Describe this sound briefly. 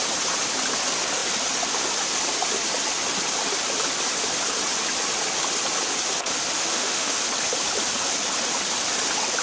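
Running water of a stream, a steady, unbroken rush.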